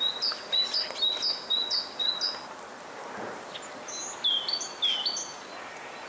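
Tits singing: a quick run of about six repeated two-note phrases, then a few high notes that each drop in pitch, and another near the end, over a steady background hiss.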